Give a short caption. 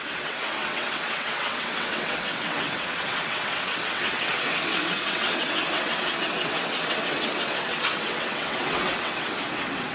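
American Flyer toy trains running on the layout: a steady whir of locomotive motors and wheels rolling on the track, with a few sharp clicks along the way.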